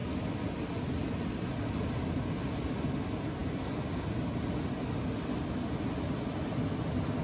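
Water rushing through a concrete outfall channel: a steady, even rush with most of its weight in the low range.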